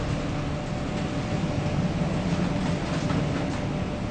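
Steady low rumble and hum of a cargo ship labouring in a storm, heard from inside the bridge, with a few light ticks or rattles.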